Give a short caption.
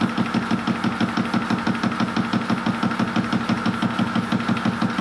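Metal lathe starting up and running with a steady whine from its motor and gearing.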